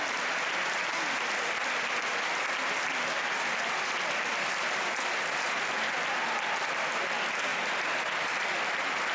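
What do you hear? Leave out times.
Concert-hall audience applauding steadily: a dense, even clapping that does not let up.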